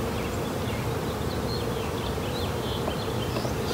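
Honeybees buzzing around an open hive: a steady, even hum of many bees in flight.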